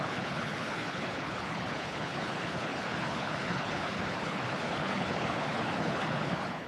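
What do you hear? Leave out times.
Steady rush of surf breaking on a beach, mixed with wind on the microphone.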